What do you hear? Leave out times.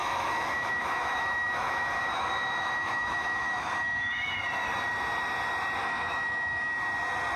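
Handheld hair dryer running steadily while drying a cat's thick wet fur: airflow hiss with a steady high whine.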